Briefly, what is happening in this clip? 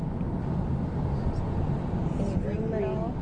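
Road noise inside a moving car: a steady low rumble of tyres and engine.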